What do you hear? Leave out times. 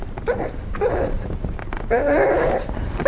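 Sheep bleating.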